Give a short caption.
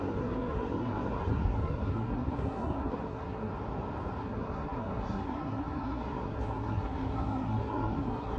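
Steady rumble of city road traffic heard from high above, with vehicles running along the road below.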